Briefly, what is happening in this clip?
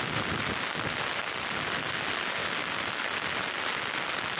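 Heavy downpour: rain falling hard and steadily, a dense, even hiss.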